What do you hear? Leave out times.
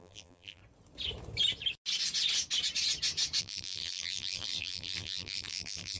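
Small aviary birds, finches among them, chirping and calling in quick short notes.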